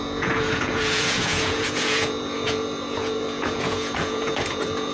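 Steady machinery hum with several fixed tones. Rustling and shuffling during the first two seconds, and a few knocks near the end.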